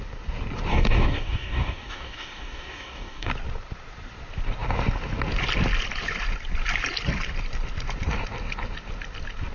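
Shallow river water splashing and sloshing around a person wading in sandals, with a loud thump about a second in and a sharp click about halfway.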